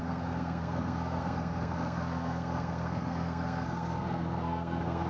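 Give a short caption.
Steady drone of a light high-wing airplane's piston engine and propeller, heard from inside the cabin in flight.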